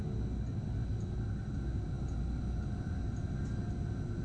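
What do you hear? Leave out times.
Regional train running along the line, heard from the driver's cab: a steady low rumble of wheels on rail with a faint whine that drifts slowly in pitch.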